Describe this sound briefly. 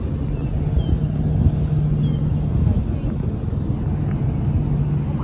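Road traffic at a city junction: a steady low engine hum under the noise of passing cars.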